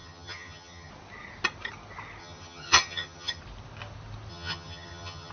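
A spoon clinking against a bowl a few times while food is scooped, the sharpest clink about three seconds in.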